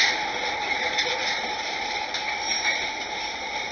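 Steady outdoor rail-yard background noise, with a sharp click at the very start and a few faint ticks after it.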